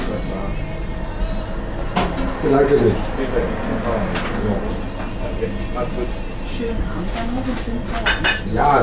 unna, morgenstraße, greek fast food
inside the popular local greek fast food station
soundmap nrw - social ambiences and topographic field recordings
Deutschland, European Union